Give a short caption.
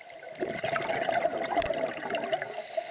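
Scuba regulator exhaust bubbles heard underwater.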